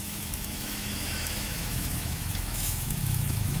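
Chicken sizzling and faintly crackling as it grills over an open wood-charcoal fire, under a low steady hum that grows slightly louder near the end.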